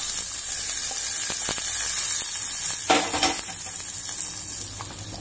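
Hot ghee with roasted cashews and raisins sizzling as it is poured into a steel pot of boiling milk, then a ladle stirring; the sizzle fades over the few seconds. A short squeak about two and a half seconds in.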